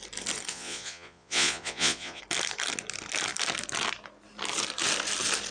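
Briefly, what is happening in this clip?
Plastic packaging crinkling in irregular bursts as squishy toys wrapped in clear plastic bags are handled and put into a plastic shopping bag.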